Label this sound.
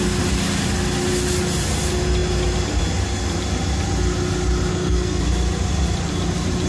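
vacuum cleaner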